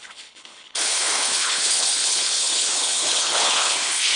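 Airbrush spraying paint: a steady hiss of air that starts suddenly about a second in.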